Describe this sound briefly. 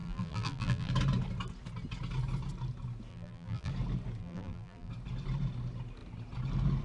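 Rinker Captiva 21-foot stern drive's inboard engine running steadily at low speed as the boat motors along.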